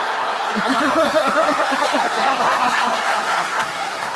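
Studio audience laughing, many voices at once, easing off a little near the end.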